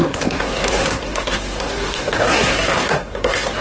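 Plastic bags of kit parts rustling and crinkling as hands rummage through a cardboard box, with many light clicks and knocks.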